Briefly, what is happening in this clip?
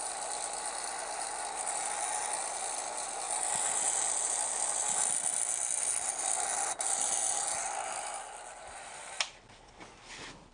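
A few light handling clicks.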